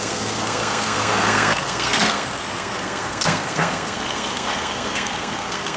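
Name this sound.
griddle mould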